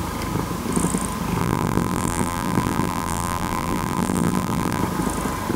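Domestic cat purring close by: a low, steady rumble that swells and eases every second or two.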